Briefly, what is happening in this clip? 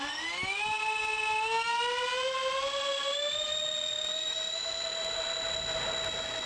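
Four 55 mm electric ducted fans of an RC C-17 Globemaster model spooling up for the takeoff run.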